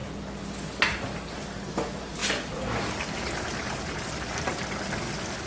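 Food sizzling in a pan, a low steady hiss, with a few sharp utensil clicks between a half and two and a half seconds in.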